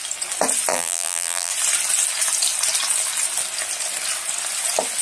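Sliced onions and garlic sizzling in hot oil in a metal kadai, stirred with a spatula. The spatula knocks against the pan three times: twice just under a second in and once near the end.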